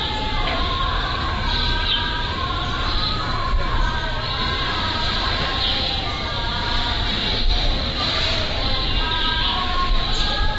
馬祖天后宮, Nangan Township - In the temple
Birds singing, In the temple